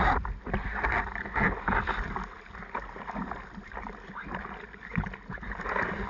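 Seawater splashing and sloshing against a surfboard as a surfer paddles it prone, heard from a camera right at the waterline on the board, with a low rumble and irregular splashes from the hand strokes.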